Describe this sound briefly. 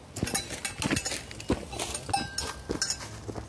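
Footsteps on a dirt and gravel trail with the taps of a trekking pole, in an irregular walking rhythm. Gear hanging from a loaded backpack clinks and knocks with each step.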